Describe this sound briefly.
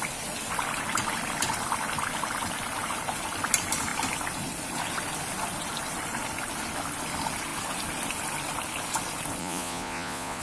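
Moong dal kachoris deep-frying in hot oil in a steel pot: steady sizzling and bubbling.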